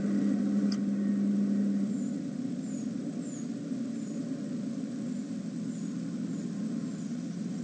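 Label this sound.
osprey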